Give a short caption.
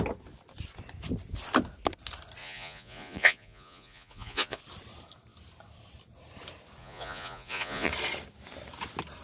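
Handling noise from a phone microphone being carried and rubbed against clothing.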